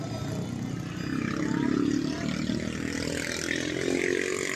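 Motor scooter engine running, its pitch rising about three and a half seconds in as it revs.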